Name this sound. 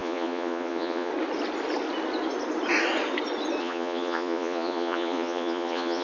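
water splashing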